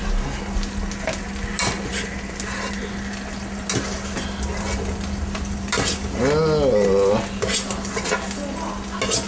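Food sizzling in a frying pan while a utensil stirs and scrapes it, with sharp clicks and taps against the pan now and then, the loudest about 1.5 s in. A steady low hum lies underneath, and a short wavering tone sounds a little past the middle.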